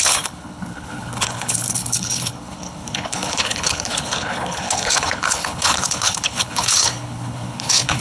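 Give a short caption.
Hard plastic clicks, clacks and rattles of a Galoob Micro Machines Double Takes Boomtown playset being handled, its hinged sections and small pieces knocking together. The clatter comes irregularly.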